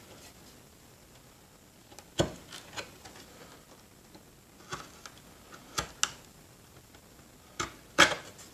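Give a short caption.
Hand chisel cutting into pine at the corners of a routed hinge mortise, squaring them off: irregular sharp clicks and knocks of the edge biting and snapping out wood.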